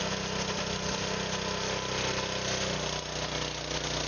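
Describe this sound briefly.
Cub Cadet RT 65 rear-tine tiller's Honda 6.5 hp engine running under load as its reverse-turning tines churn soil.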